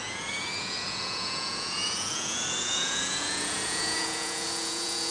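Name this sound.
RC helicopter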